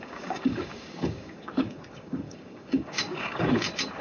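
A series of light knocks and taps, irregular and about one every half second, over a faint steady background.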